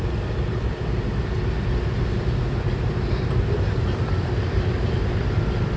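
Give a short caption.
Engine of a fisheries training ship running with a steady low drone as the vessel moves slowly through the harbour.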